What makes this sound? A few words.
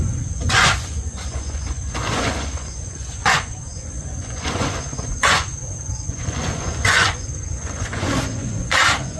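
shovel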